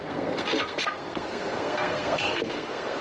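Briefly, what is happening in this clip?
Steady rushing of a swollen mountain stream.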